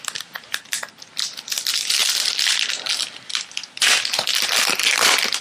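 Baseball card pack wrapper crinkling and crumpling as the pack is opened, in crackly bursts that are loudest about two seconds in and again from about four seconds to near the end.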